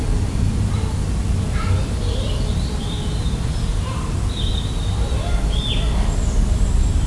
Soundscapes > Nature
Ambient garden sounds, children and plane passing, birdsong and bees
Ambient garden sounds in the south-east of England, April UK, 5pm, children and a plane passing, birdsong and bees
garden, ambient, woodland, ambience, insects, bees, aeroplane, nature, forest, plane, birds, field-recording, spring, airplane, birdsong, bird